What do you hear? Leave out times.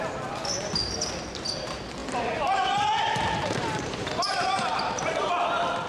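Basketball game in a large hall: players shouting to each other, short high squeaks of shoes on the court, and a basketball bouncing, all with the hall's echo.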